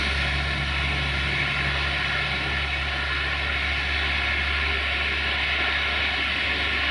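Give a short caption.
Desiro VT642 diesel multiple unit approaching slowly from a distance.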